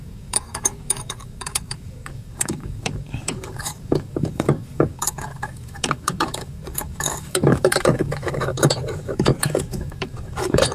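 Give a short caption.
Irregular metal clicks, clinks and knocks of hand work on the brake pedal linkage under a car's dashboard, fitting the brake master cylinder's push rod and mounting bolts in a cramped space.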